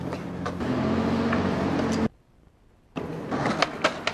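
Skateboard wheels rolling on concrete, cutting off suddenly about two seconds in. After a short silence come several sharp clacks of the board popping and striking concrete steps.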